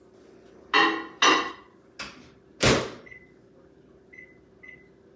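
Microwave oven door clunking and slammed shut, then four short keypad beeps as the cooking time is set, the last three about half a second apart.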